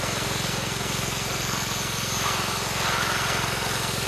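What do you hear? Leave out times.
Pressure washer's small engine running steadily under load, with the hiss of the water jet spraying vinyl siding.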